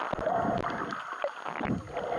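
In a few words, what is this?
underwater sound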